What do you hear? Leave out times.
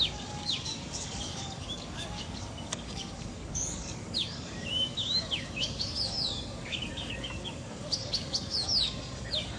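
Many small birds chirping together: short, rapid, high-pitched calls overlapping without a break, over a low, steady background noise.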